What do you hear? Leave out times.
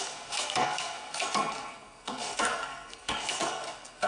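Ratchet wrench clicking in bunches of quick strokes as the 14 mm bolts holding a rear brake caliper mounting bracket are loosened.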